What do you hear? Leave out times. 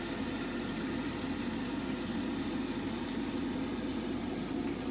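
A steady low hum.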